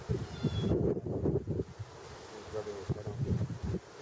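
Wind gusting across the microphone, an uneven low rumble that surges and drops.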